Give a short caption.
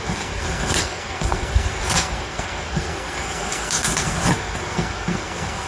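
Cardboard shipping box being cut open and handled.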